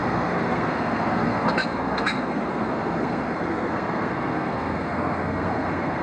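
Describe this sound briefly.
Streetcars running on street track: a steady rumble of wheels and motors.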